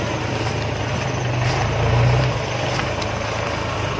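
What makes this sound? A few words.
jeep engine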